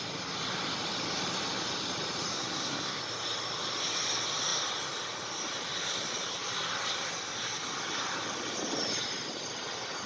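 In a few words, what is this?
jet engine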